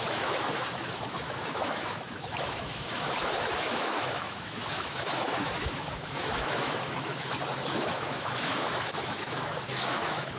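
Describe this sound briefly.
Sand being dug and scraped away around a santigi's roots.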